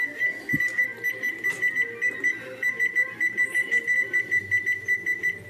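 Electric range's control-panel keypad beeping in a fast, even string of short high beeps, about four a second, as the oven timer is set to 40 minutes; the beeping stops near the end. A single dull thump about half a second in.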